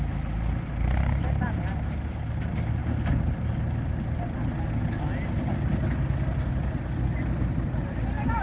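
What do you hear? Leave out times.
Diesel engine of a JCB backhoe loader running steadily with a low rumble. Voices can be heard in the background, and a few brief louder bursts stand out.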